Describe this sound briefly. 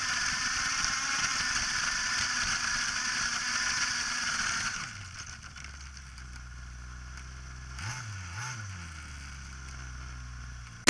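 Onboard sound of a radio-controlled model vehicle driving through grass: its motor and drivetrain whine rises and falls in pitch as it speeds up and slows, over a steady hiss.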